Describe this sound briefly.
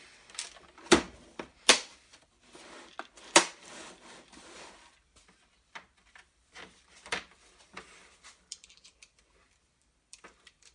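Plastic clicks and knocks from a Dremel accessory case being opened and bits and tool parts handled on a wooden workbench, with two spells of rummaging noise.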